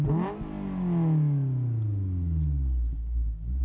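Honda S2000's F20C inline-four through a test pipe and J's Racing 60RS exhaust, heard from the open cockpit. A quick rise in revs just after the start, then the exhaust note falls steadily for about two and a half seconds as the revs drop off. It settles into a low, steady drone.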